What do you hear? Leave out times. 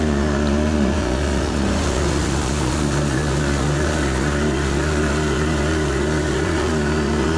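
Can-Am ATV engine running under steady throttle, its pitch dipping briefly a few times as the throttle eases and picks up again, while the tyres churn through muddy water.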